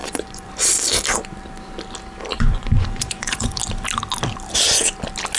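Noodles being eaten from a frying pan with chopsticks: two long slurps, one about half a second in and one about four and a half seconds in, with chewing and small mouth clicks between and a couple of low thumps near the middle.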